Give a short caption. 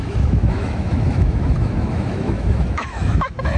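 Wind buffeting the microphone over the wash of small sea waves.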